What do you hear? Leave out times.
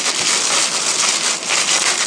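Thin disposable plastic glove crinkling as a gloved hand kneads and rubs seasoning into raw chicken pieces: a dense run of quick, irregular crackles.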